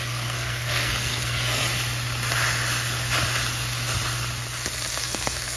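Beef patties and diced peppers and onions frying in a hot cast iron skillet: a steady sizzle, with a few faint scrapes of a silicone spatula breaking up the meat.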